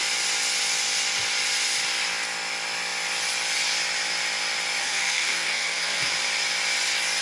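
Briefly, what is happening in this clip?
Handheld MAP-gas torch burning with a steady hiss while it heats the brass and copper fittings of a pipe assembly.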